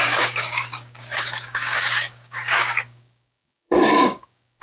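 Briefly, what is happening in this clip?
Aluminium foil crinkling and tearing as it is peeled open by hand from around a cooked pork butt, in irregular spells broken by short pauses.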